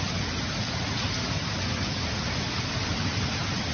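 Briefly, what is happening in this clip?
Steady rushing background noise with a low hum underneath, even throughout, with no distinct events.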